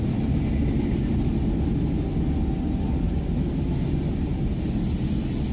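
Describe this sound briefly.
Freight cars of a passing train rolling by: a steady rumble and clatter of steel wheels on rail that slowly fades as the locomotives draw away.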